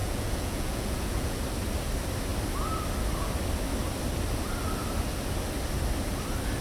Rjecina, Pasac, waterfall
Waterfall @ cascades of Rjecina river.